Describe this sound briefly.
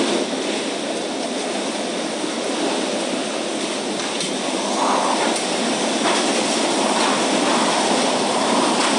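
Storm-force wind blowing hard and steadily through trees and around buildings, with a few faint knocks from flying debris.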